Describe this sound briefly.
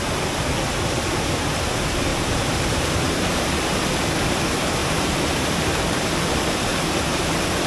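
Mountain stream cascading over mossy boulders in small waterfalls.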